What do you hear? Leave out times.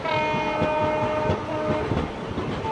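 Train wheels clattering over rail joints, with sharp clicks throughout.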